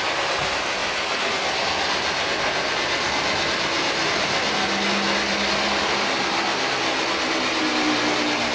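Steady, loud static hiss from a handheld ghost-hunting radio device (spirit box) left running on the desk, with faint humming tones drifting in over the last few seconds.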